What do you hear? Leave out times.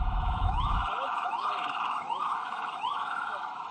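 Emergency vehicle siren.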